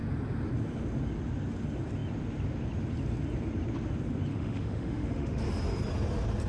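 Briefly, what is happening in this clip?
Steady low rumble of distant city traffic heard outdoors, with no distinct events standing out.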